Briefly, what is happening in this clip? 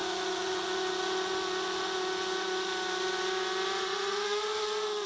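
ZMR250 FPV quadcopter's brushless motors and propellers whining at a steady pitch in flight, heard from its onboard camera.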